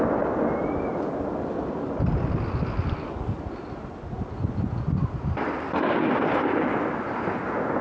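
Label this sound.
explosions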